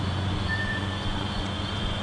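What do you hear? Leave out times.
Steady low background hum with a faint high whine above it, and no distinct event.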